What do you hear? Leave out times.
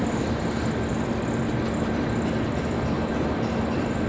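Diesel locomotive hauling a two-car electric train slowly through a curve: its engine runs at a steady note while the wheels roll over the rails.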